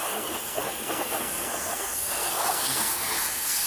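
Electric car-wash pressure washer running, its motor-driven piston pump feeding the high-pressure hose, with a steady hiss of spraying water.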